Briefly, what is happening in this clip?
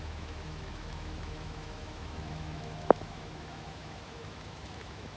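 Light rain falling on a river and its pebble shore, a steady soft hiss.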